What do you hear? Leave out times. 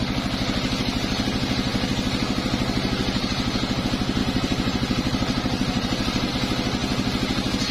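Large circular-saw bench ripping a teak log lengthwise into boards: the blade cuts through the wood over a steady, motor-like drone. The tone changes abruptly a few times.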